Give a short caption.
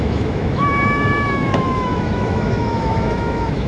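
Street cats yowling at each other in a face-off: one long drawn-out yowl that slowly sinks in pitch.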